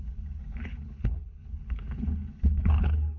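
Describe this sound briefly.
Handling noise on a bike-mounted GoPro Hero3+ Black: muffled thumps, knocks and low rumble as the camera and bicycle are moved about.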